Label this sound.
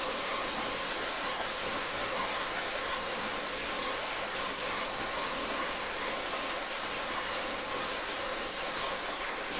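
waterfall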